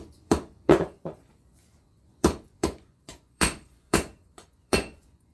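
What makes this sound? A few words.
hammer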